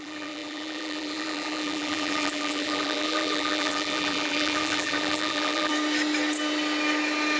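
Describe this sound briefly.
LH-8101 CNC router's spindle running with a steady whine while its carving bit cuts a relief into wood, a continuous rasping, crackling cut.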